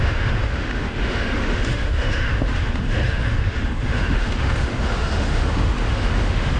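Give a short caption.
Heavy wind buffeting the microphone, with a steady rattle and crunch of tyres on rough, loose trail, as from a mountain bike ridden fast downhill.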